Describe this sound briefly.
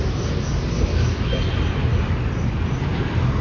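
Street traffic noise, a steady low rumble.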